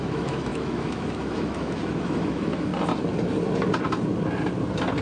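Steady low rumble of the boat's twin Perkins diesel engines running, heard from inside the cabin, with a few light knocks in the second half.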